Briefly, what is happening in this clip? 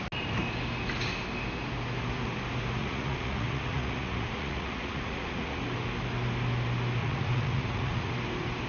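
MRT Yellow Line monorail train standing at an elevated station platform, its steady hum and air noise throughout.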